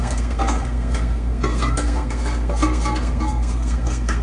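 A spatula scraping and tapping against a stainless steel mixing bowl as wet batter is scraped out into a second steel bowl: a steady run of small clicks and scrapes.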